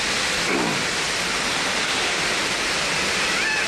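Steady rush of falling water from a waterfall, with a brief falling squeak about a second in and faint short chirps near the end.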